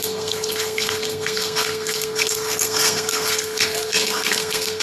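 Metal spoon scraping and clicking against a ceramic bowl while stirring a stiff paste of flour and boiling water. The clicks grow quicker and louder about halfway through, over a faint steady hum.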